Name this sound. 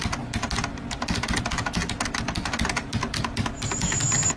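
ambience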